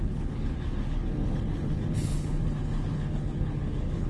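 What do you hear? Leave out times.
Steady low hum of a spaceship interior's ambience.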